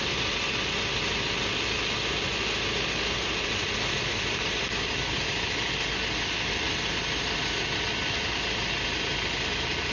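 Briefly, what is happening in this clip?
An engine idling steadily, a constant low rumble under even background noise.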